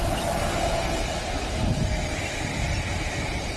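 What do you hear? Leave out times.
An Iarnród Éireann 201 class diesel locomotive goes by hauling a container freight train.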